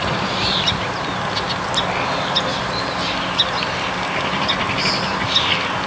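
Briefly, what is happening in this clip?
Barn swallows twittering.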